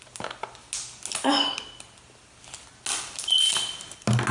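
Scissors snipping through the plastic packaging of a toy surprise egg: a series of short cuts and rustles with quiet gaps, louder from about three seconds in.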